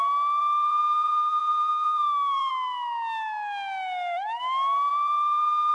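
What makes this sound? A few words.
siren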